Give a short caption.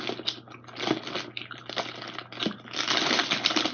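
Clear plastic bag of penny candy crinkling and rustling as a hand rummages in it.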